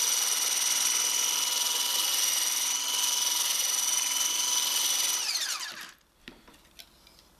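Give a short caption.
Litchi 4-in-1 hand mixer running on high speed, its whisk attachment beating a pitcher of Jell-O mix: a steady, high-pitched motor whine.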